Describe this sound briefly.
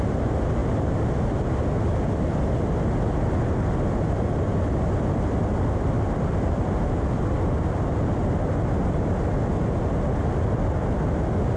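Piper Arrow single-engine light aircraft in flight: its piston engine and propeller drone steadily without change.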